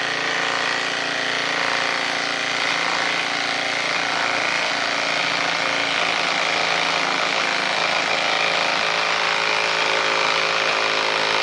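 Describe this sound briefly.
Hilti SID 4-A22 cordless impact driver hammering steadily without a break as it drives a 6-inch by 1/2-inch lag screw, through a socket, into a wooden stump under heavy load.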